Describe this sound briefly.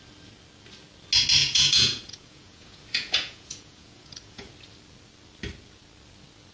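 A metal utensil clattering against a stainless steel stockpot as boiled meat is lifted out.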